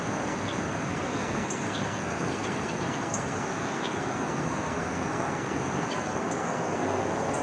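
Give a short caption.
Steady, high-pitched trilling of meadow insects, one unbroken buzz.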